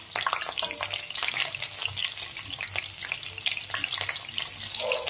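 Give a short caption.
Slit green chillies sizzling and crackling in hot oil in a stainless steel kadhai while a wire skimmer is stirred through the oil.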